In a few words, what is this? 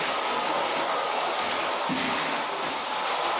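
plastering trowel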